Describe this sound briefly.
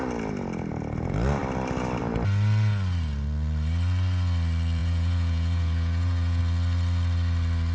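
Electric ice auger (ION, 10-inch) drilling a hole through the lake ice.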